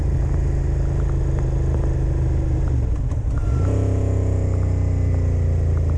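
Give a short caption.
A motorcycle engine runs under way while the bike is ridden. Its pitch climbs and falls several times.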